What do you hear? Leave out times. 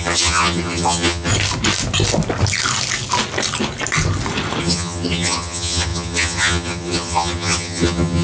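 Close-miked chewing and biting of a crispy hash brown patty topped with melted stretchy cheese: irregular crunches and wet mouth clicks throughout.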